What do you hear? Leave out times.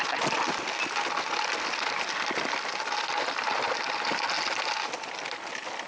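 Bicycle tyres rolling over a gravel path: a continuous crackle of small stones.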